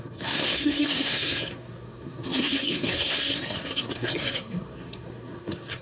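Domestic sewing machine stitching fabric in two short runs of about a second each, a second apart, with faint clicks of handling afterwards.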